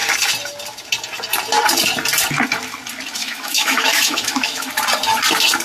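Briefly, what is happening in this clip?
Live river crabs clattering and scraping against a metal basin as they are handled.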